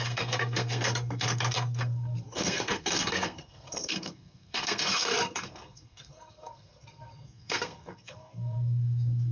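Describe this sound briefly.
Short steel pipe pieces and fittings clinking and knocking against each other and the metal stove body as they are handled and fitted in.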